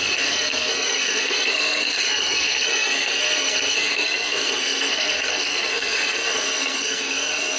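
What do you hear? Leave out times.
Electric drive of an RC scale model excavator whining steadily as it digs and swings. Several high whining tones waver slightly up and down as the motors speed up and slow.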